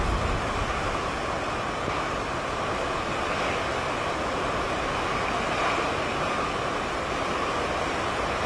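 Hurricane wind and storm-driven surf: a steady, loud rushing noise of wind and breaking water, with a low gust buffeting the microphone at the start.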